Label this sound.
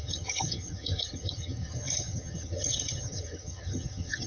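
mouse clicks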